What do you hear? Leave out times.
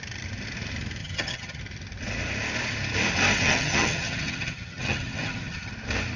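ATV engine running at low revs while riding slowly, a steady low hum with irregular bursts of hissing noise and a few short knocks over it.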